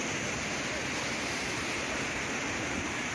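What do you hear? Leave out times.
Sea surf breaking and washing up a sandy beach: a steady rush of small waves.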